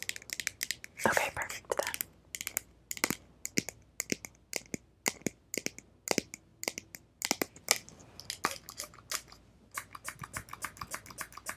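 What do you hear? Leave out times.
Plastic trigger spray bottle spritzing close to the microphone: many short, crisp sprays, some in quick runs, with a few brief pauses.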